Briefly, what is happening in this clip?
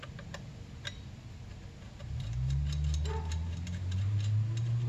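A metal wrench clicking and clinking in quick, uneven ticks as it turns the 12 mm nut on a motorcycle's rear brake mount.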